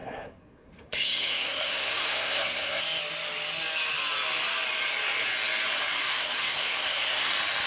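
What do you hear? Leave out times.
Angle grinder with a cutting disc cutting notches into steel upper control arms. After a few knocks.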